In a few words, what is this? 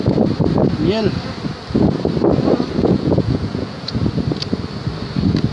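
honeybee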